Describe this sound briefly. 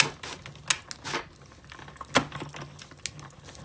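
Sharp clacks and taps of plastic cutting plates and a metal cutting die being handled and loaded into a manual die-cut machine, a handful of separate knocks over a faint low hum.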